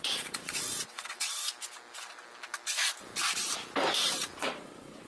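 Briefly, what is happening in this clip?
A cordless drill backing screws out of a wooden chair's seat frame, among a run of sharp, irregular clicks and knocks from the chair and tools being handled.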